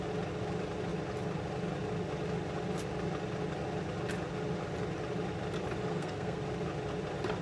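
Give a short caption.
Steady hum of a clean-room air blower running.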